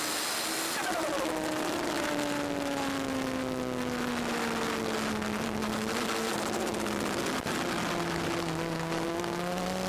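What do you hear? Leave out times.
In-car sound of a turbocharged Kawasaki ZX-10R inline-four motorcycle engine in an MK Indy kit car driven on track.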